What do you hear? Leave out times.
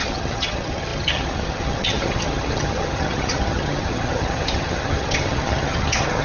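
Close-miked eating of pizza: chewing with scattered wet mouth clicks and smacks, a few of them sharper and louder, over a faint steady background hum.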